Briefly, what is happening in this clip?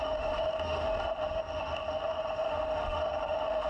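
American Pacemaker engine lathe turning a large hydraulic cylinder under a grooving cut, with a loud steady whine over a low rumble.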